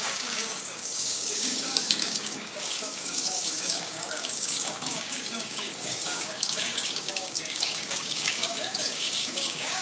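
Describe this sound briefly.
Pull-down kitchen faucet sprayer running steadily, the spray splashing onto a wet puppy's coat and into a stainless steel sink.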